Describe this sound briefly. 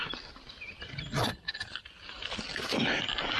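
Rustling and crunching of dry conifer needles and twigs on the forest floor as a mushroom is picked and handled by hand.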